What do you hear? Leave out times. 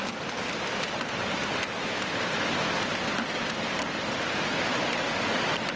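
Hail and heavy rain pelting the street and parked cars: a dense, steady hiss thick with sharp ticks of hailstone impacts.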